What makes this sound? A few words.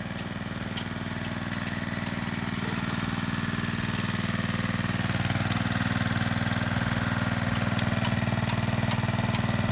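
water pump engine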